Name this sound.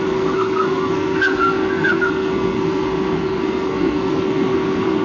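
ambience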